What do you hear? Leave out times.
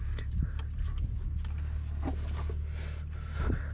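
Scattered light metal knocks and clicks as parts are handled and pushed around in a truck diesel engine's fuel-pump area, over a steady low hum.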